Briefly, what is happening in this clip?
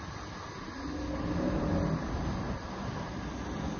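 Heavy vehicle engine noise over a steady background of traffic.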